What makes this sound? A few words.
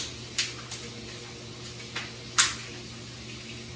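paper handling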